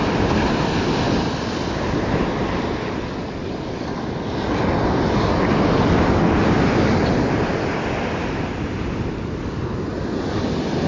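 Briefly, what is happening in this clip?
Ocean surf breaking on a sandy beach.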